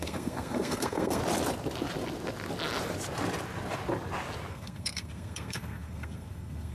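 Scuffing and rustling of a person getting down onto a plywood board under a semi truck, loudest about a second in. Later come a few short sharp metallic clicks as the nut and bushing go onto the new shock absorber's lower mount.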